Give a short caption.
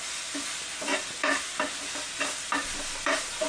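A spatula stirs chopped onions, chillies, garlic and spice powders in a non-stick frying pan.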